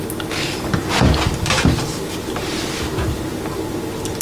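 Handling knocks as the revolver is picked up and settled onto a padded bench rest; the sharpest knock comes about a second in. Near the end, after a couple of small clicks, comes a single short pop: a Ruger SP101 .22 revolver firing a reduced-charge CCI CB Quiet round.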